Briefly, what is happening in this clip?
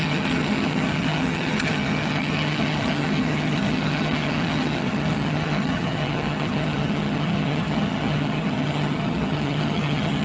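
Freight train cars rolling past on the rails: a steady sound of steel wheels on track.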